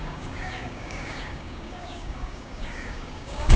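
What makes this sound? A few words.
animal bleat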